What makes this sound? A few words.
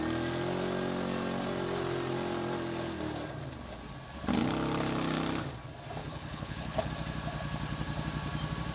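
UTV engine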